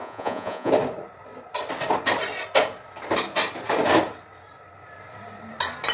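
Stainless steel plates and bowls clattering and scraping against each other as they are handled at a kitchen sink: a busy run of knocks for about four seconds, then a couple of lighter clinks near the end.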